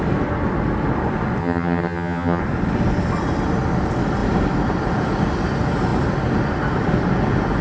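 Steady road noise inside a moving car's cabin: tyres rolling on the road and the engine running, with no change in pace.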